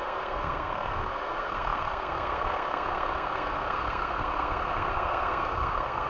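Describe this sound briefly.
A motorcycle under way: steady road and wind noise, with a fluctuating low rumble and the engine running underneath.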